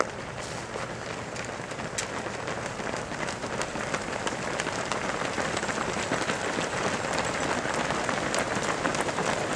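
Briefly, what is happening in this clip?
Many overlapping footsteps of a large pack of runners on an asphalt road, a dense crackle of footfalls that grows steadily louder as the pack comes close.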